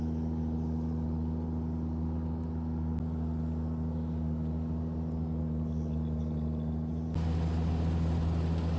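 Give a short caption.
Kubota DC-93 rice combine harvester running steadily while cutting rice, its diesel engine giving a constant drone.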